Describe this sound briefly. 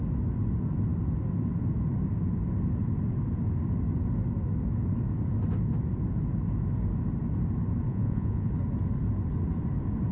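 Steady cabin noise of a Boeing 737 MAX 8 descending on approach: a loud, even low rumble of airflow and its CFM LEAP-1B turbofan engines, with a faint steady whine above it.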